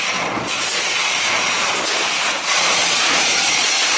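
Steady, loud hiss of the burner under a giant cooking pot, its flame just turned up.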